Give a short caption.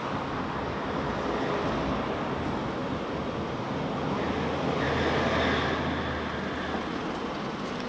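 City road traffic: cars passing through an intersection over steady road noise.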